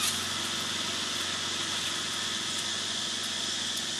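Steady outdoor ambience: a constant low hum like a distant idling engine, under a steady high-pitched drone of insects.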